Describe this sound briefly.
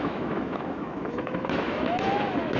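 Distant aerial fireworks bursting.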